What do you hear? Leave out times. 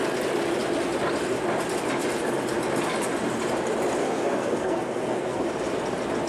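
A slow-moving rake of rail vehicles rolling past behind a Class 09 diesel shunter: steel wheels rumbling and clicking over the rail joints. The shunter's low engine hum dies away early on as it moves off.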